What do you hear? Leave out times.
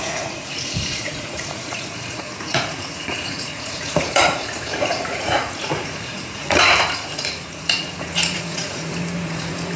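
Pot of pempek boiling hard, the water bubbling and foaming steadily, with a few sharp clicks or knocks of metal.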